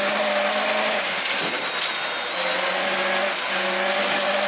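Rally car engine running hard, heard from inside the cabin on a rough gravel forest stage. The engine note drops briefly about one and a half seconds in and again near three and a half seconds, as the driver lifts or changes gear, and there are a few sharp knocks from the car jolting over the rough road.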